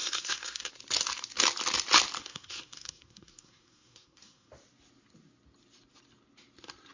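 Foil trading-card pack torn open and crinkled for about three seconds, then much quieter, with faint clicks as the cards inside are handled.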